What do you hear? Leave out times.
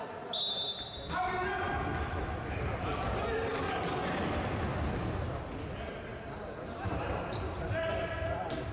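A futsal game in a sports hall: the ball being kicked and bouncing on the wooden floor, with short high shoe squeaks and players shouting to each other, all echoing in the large hall.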